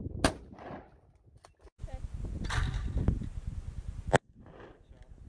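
Two shots from a 20-gauge Remington 870 Express pump shotgun, about four seconds apart, each a sharp crack. Wind rumbles on the microphone between them.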